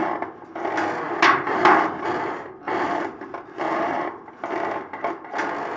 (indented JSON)
{
  "title": "Av. Yves Brunaud, Toulouse, France - metalic vibration 05",
  "date": "2022-04-12 11:15:00",
  "description": "métal palisade moving by the action of the wind\n+ rubbing of tree branches\nCaptation : ZOOM H4n",
  "latitude": "43.62",
  "longitude": "1.47",
  "altitude": "165",
  "timezone": "Europe/Paris"
}